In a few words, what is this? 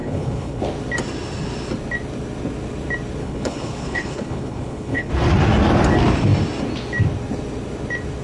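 patient monitor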